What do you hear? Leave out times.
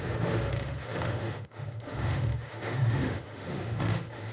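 A large latex balloon squeezed and rubbed under a boot sole against a tile floor: the stretched rubber squeaks and rubs irregularly, with a few sharper squeaks, and the balloon does not burst.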